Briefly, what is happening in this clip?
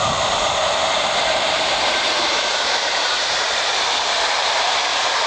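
Electric-hauled passenger train passing on an electrified main line.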